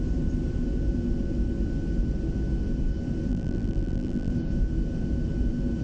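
Boeing 737-700's CFM56-7B jet engines running at taxi idle as the airliner taxis, heard inside the cabin as a steady low rumble with a thin, steady whine above it.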